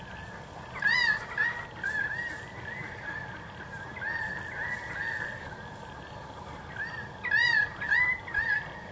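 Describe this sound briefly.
Birds calling.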